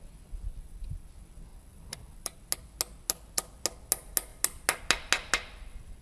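About fifteen quick, sharp taps, roughly four a second, louder near the end: a patched lead ball being tapped down into the muzzle of a .36 calibre black powder muzzle-loading match pistol while it is loaded.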